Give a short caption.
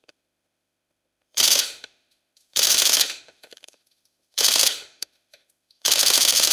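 Suppressed 9mm M16-pattern carbine with an SWR Trident-9 suppressor firing.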